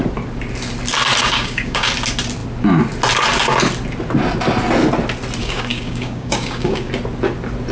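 Crinkling and crackling of takeout food packaging being handled, in two bursts about half a second in and about two and a half seconds in, with small clicks and knocks between them.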